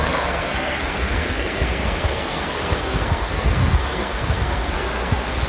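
The River Tavy running over shallow rocky riffles, a steady rushing noise, with wind buffeting the microphone in uneven gusts.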